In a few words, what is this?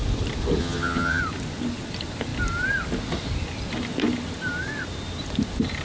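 bird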